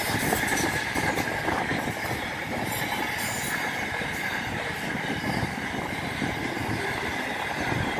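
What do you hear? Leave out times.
Container freight train wagons rolling past, with a steady rumble of wheels on rail. A continuous high wheel squeal runs over it, and scattered sharp clicks and clanks come from the wagons.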